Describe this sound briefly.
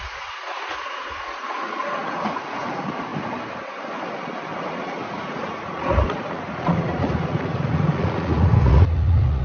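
JCB 3DX backhoe loader's diesel engine running as the machine drives past, in several spliced shots.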